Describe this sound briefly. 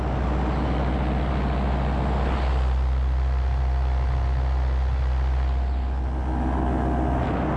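Paramotor engine and propeller running at steady throttle, heard close up from the pilot's harness, with rushing wind noise on the microphone swelling a few times.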